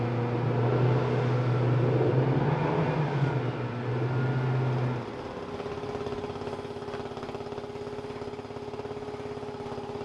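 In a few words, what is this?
boat engine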